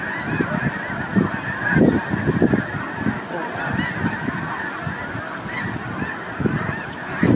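Large flock of snow geese on the water keeping up a dense, continuous din of many overlapping calls. A few louder low bursts stand out about one and a half seconds in and just before the end.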